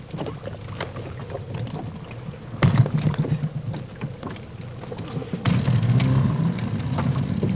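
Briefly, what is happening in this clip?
Small boat on choppy water: water slapping with scattered knocks.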